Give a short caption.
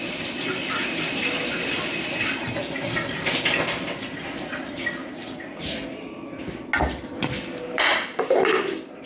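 Kitchen sounds.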